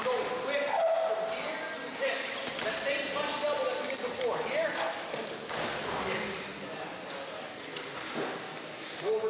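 Indistinct voices echoing in a large gym hall, over the thuds and scuffs of wrestlers' feet and bodies on the mat as a double-leg takedown is drilled, with one sharp thud near the end.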